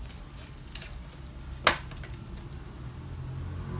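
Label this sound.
printer fuser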